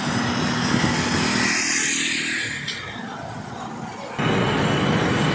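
City road traffic: small engines and cars running, with the hum of the bajaj auto-rickshaws just ahead. About four seconds in, the sound cuts abruptly to a louder, steadier noise.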